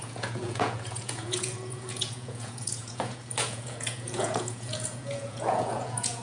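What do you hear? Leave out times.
Close-up eating sounds: wet chewing and lip smacks with scattered short clicks, over a steady low hum.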